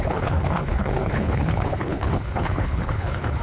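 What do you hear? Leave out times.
Strong wind buffeting the microphone: a loud, steady low rumble with irregular gusts.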